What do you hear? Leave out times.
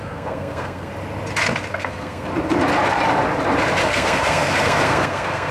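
Komatsu hydraulic excavator's diesel engine running steadily while it demolishes a brick building, with crunching and crashing of brick and debris and several sharp knocks.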